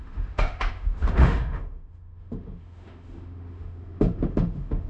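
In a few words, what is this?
drill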